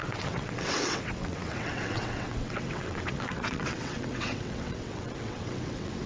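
A person sniffing once, sharply, about a second in, then faint scattered ticks and scuffs of footsteps on dirt and pine straw over a low steady background hum.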